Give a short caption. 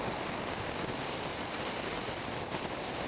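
Steady road noise of a car driving, heard from inside the cabin: tyre rumble, wind and engine blending into one even noise with no rise or fall in level.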